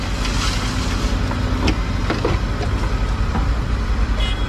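Cat 313GC excavator's diesel engine running steadily as its bucket pours a load of soil into a dump truck's bed. A few sharp knocks come about two seconds in.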